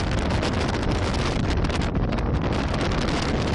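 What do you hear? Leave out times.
Very strong wind blowing straight across a phone microphone: a loud, unbroken rush of wind noise.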